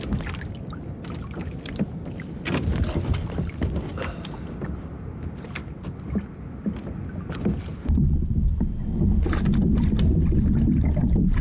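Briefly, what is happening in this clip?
Handling noise aboard a fishing kayak at sea: many scattered clicks and knocks of rod, reel and tackle being worked, over water and wind noise.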